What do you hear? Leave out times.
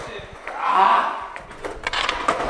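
Skateboard wheels rolling on rough asphalt, broken by several sharp tail snaps and landing impacts of street skating tricks.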